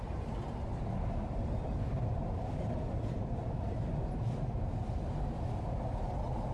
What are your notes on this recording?
Freight Train from Adelaide, South Australia heading to Melbourne, Victoria. This particular train was about 1,300 metres long. Recorded with two Schoeps CCM4Lg in ORTF configuration inside a Schoeps/Rycote stereo blimp directly into a Sound Devices 702 recorder. Recorded at 20:30 on 19 March 2010